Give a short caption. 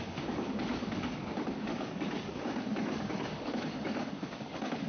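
Long JR Freight container train on container flatcars passing close by at speed, its wheels clattering over the rail joints in quick, uneven clicks.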